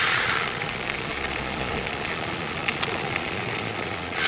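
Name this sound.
welding arc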